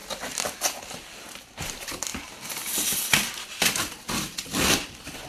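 Cardboard shipping box being tipped over and pulled off polystyrene foam packing blocks: a run of irregular scrapes and rustles, loudest a little past the middle and again near the end.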